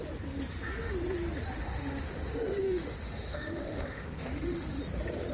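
Domestic pigeons cooing, a run of low rolling coos repeating every second or so.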